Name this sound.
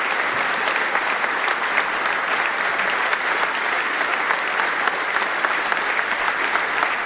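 crowd applause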